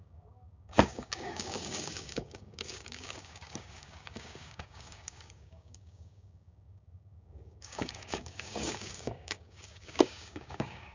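Plastic Blu-ray cases being handled and slid out from a row on a shelf: two spells of rustling and scraping with sharp clicks, one about a second in and another from about eight seconds in.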